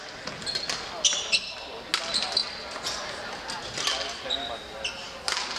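Badminton play on a hardwood gym floor: shoes squeaking briefly and repeatedly, and a few sharp racket hits on the shuttlecock, the clearest near the middle and near the end.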